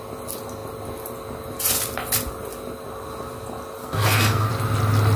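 Pot of rice and dal water boiling on a gas stove, bubbling faintly with a few light ticks. About three and a half seconds in, a steady low hum starts and holds.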